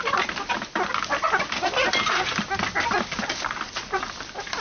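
A flock of 20-week-old Harco and Tetra pullets clucking together: many short calls overlapping one another, with a few light ticks among them.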